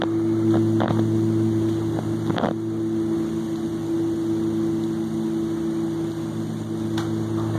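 A steady low electrical hum, with a few brief clicks in the first three seconds.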